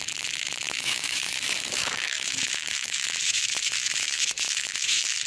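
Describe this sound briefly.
Crackling, rustling handling noise right against the recording phone's microphone, as when the phone is covered or rubbed against something.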